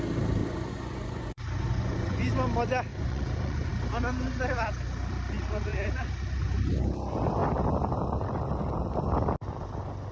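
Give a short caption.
Motorcycle engine running steadily while riding on the road, with wind rushing over the microphone in places.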